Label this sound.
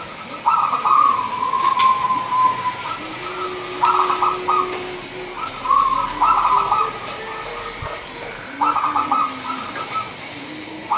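zebra dove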